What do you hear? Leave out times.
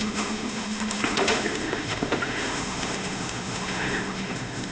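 Small fishing boat's motor running, a faint steady hum.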